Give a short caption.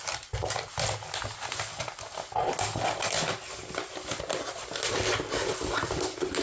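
Packaging of a diamond-painting canvas crinkling and rustling as it is opened and the canvas is unwrapped.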